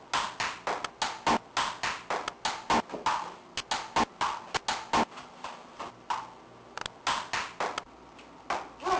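A table-tennis rally: a ping-pong ball clicking sharply back and forth off paddles and table, about two or three hits a second. Play stops about five seconds in, then a few more hits come a little later.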